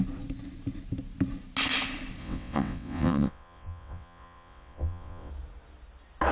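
Boots and the gun pushing through dry grass and brittle saplings: crunching, scraping and twigs snapping, with two sharp cracks, the louder about three seconds in. Near the end a single shotgun shot bangs out from farther off and its echo dies away over about two seconds.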